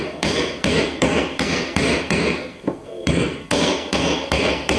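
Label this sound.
hammer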